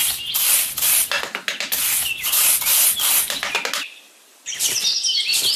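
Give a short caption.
Small birds chirping and twittering, with several bursts of short knocks and scrapes.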